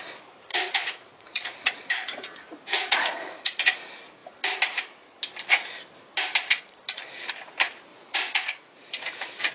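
Click-type torque wrench on the main stud nuts of a 6.7 Cummins engine block: short runs of sharp metallic ratchet clicks and the wrench's click-over come about once a second, as each nut is rechecked at the 75 foot-pound step.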